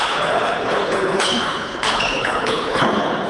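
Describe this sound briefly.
Celluloid-type table tennis balls clicking off tables and bats in a hall.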